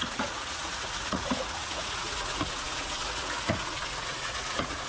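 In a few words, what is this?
waterfall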